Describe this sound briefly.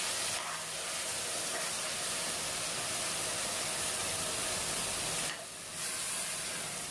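Chopped tomatoes and onions sizzling in hot oil in a pressure cooker pan, a steady loud hiss that drops out briefly a few times.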